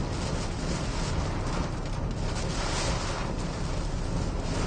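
Hurricane-force wind and driving rain buffeting a vehicle, heard from inside: a steady rushing noise over a deep rumble, swelling in gusts.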